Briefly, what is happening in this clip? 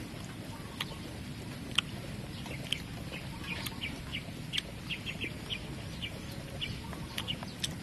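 A person eating omelet with a metal spoon: chewing and mouth clicks, and the spoon scraping and clinking on a wooden tray, heard as a scatter of short sharp clicks.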